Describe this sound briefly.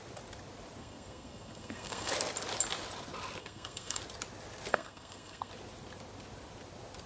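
Paper packaging crinkling and rustling in short spells as fingers work at a small sample packet, trying to open it, with a few sharp clicks and snaps.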